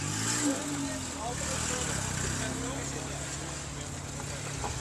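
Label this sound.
car engine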